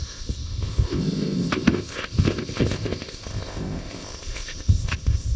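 A steady, high-pitched insect chorus with a regular pulse. A cluster of sharp clicks and knocks comes about one and a half to two and a half seconds in, and a few more near the end, over a low rumble.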